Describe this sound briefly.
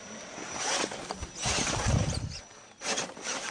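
Electric motor of a 2.2-class RC rock crawler whirring in short bursts, with its tyres and chassis scraping and knocking against rock.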